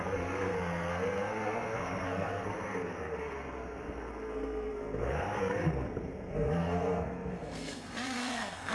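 Small two-stroke engine of a radio-controlled monster truck revving up and down as it drives, its pitch rising and falling repeatedly, with a quick rise and drop about five and a half seconds in.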